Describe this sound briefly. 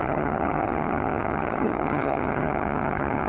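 Steady rush of flowing river water.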